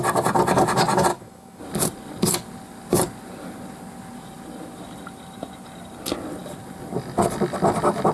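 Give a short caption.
A coin scraping the silver coating off a paper scratchcard.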